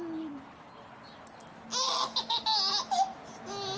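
A one-year-old child laughing. A short falling vocal sound comes first; about two seconds in, a loud burst of choppy, high-pitched giggles lasts just over a second; another short vocal sound begins near the end.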